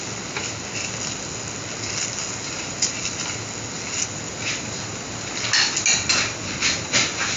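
A metal spoon rubbing over a flatbread in a pan as it spreads clarified butter: faint soft scraping, then a quick run of light clicks and taps against the pan in the last few seconds.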